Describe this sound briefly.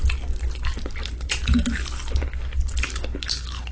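Close-miked chewing of a mouthful of creamy alfredo pasta with chicken and broccoli: wet, sticky mouth clicks and smacks.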